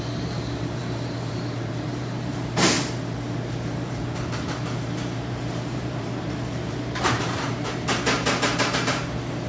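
A knife scoring a crosshatch into pastry dough on parchment paper: one short scrape about two and a half seconds in, then a quick run of strokes, about seven a second, near the end. A steady low hum runs underneath.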